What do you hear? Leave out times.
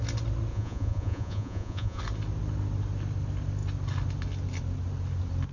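A person eating fried chicken by hand.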